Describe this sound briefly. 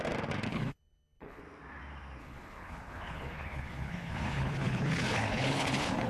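Rally cars driving flat out one after another on a gravel forest stage: engines revving hard, rising and dropping through gear changes, with gravel crackling and spraying from the tyres. The sound breaks off abruptly several times between clips.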